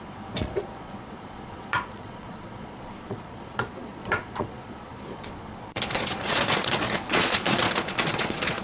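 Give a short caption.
A few scattered light knocks and clicks.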